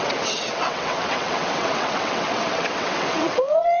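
Steady rushing of a waterfall. About three and a half seconds in, a man's voice cries out loudly in one long call that rises in pitch and is then held.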